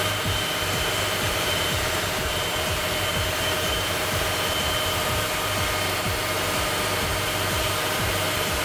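Electric stand mixer running at a steady speed, mixing doughnut dough as flour is poured into the bowl.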